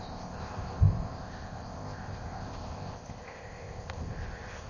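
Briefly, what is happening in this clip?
Steady chorus of crickets and other insects, shrilling high and unbroken.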